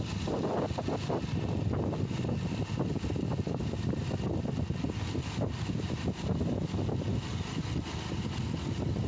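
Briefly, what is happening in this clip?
Hero Honda Passion Plus motorcycle's single-cylinder four-stroke engine running steadily while the bike is ridden at road speed, along with road and wind noise.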